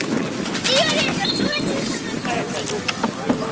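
People talking indistinctly near the microphone over a steady outdoor background noise.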